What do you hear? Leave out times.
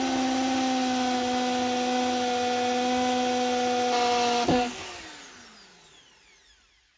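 Power drill fitted with a hole saw, cutting a hole through a van's floor.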